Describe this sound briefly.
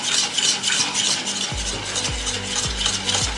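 Metal utensil stirring melted fats and oils in a stainless steel bowl, scraping against the metal in a quick, even rhythm. This is oils for handmade soap being stirred while they are brought to mixing temperature.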